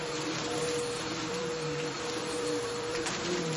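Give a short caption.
Bissell bagless upright vacuum running steadily as it is pushed back and forth over a thick shag rug, the motor's pitch wavering a little with each stroke.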